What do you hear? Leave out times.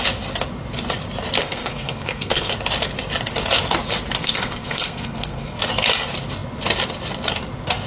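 A sheet of brown origami paper being folded and creased by hand: irregular crisp crackles and rustles, with a few sharper snaps of stiff paper.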